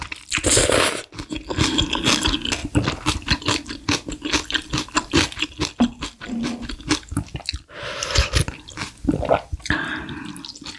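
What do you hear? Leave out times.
Close-miked mukbang eating of spicy malatang noodle soup: wet chewing with crunchy bites, and a few loud slurps of noodles and broth from a spoon.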